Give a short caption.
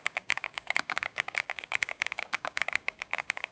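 Fast continuous typing on a NuPhy NOS75 low-profile mechanical keyboard, bottom-mounted and packed with foam dampeners: a dense run of keystrokes with a full, thocky sound and no hollowness.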